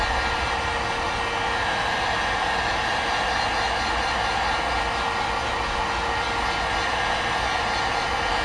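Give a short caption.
1500-watt heat gun running on high.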